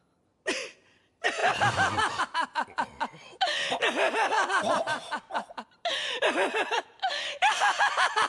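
A young man laughing loudly in triumph, in long runs of rapid bursts, starting about a second in.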